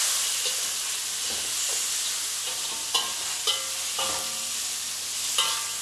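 Beef, shellfish and fish balls sizzling in a hot steel wok as a metal spatula stirs them. The spatula strikes the wok now and then with sharp ringing clanks.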